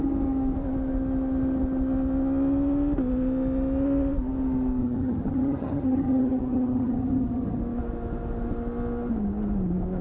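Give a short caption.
BMW S1000RR's inline-four engine heard from the rider's seat.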